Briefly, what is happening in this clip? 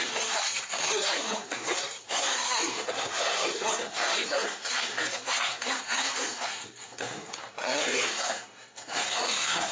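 Hands rubbing and squeezing a large inflated latex balloon, making a loud squeaky rubbing of skin on latex.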